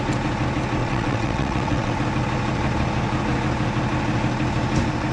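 A heavy vehicle's engine idling steadily, a constant low hum.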